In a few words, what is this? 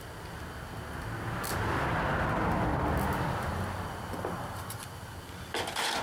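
vehicle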